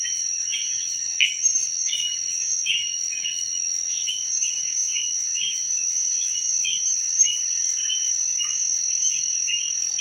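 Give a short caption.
Chorus of night insects such as crickets: a steady, high-pitched continuous trill, with many short chirps from other insects repeating just below it.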